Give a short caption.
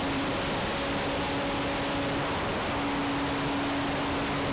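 Onboard sound of an electric RC model plane in flight: the motor and propeller drone at a nearly steady pitch under a loud rush of airflow noise.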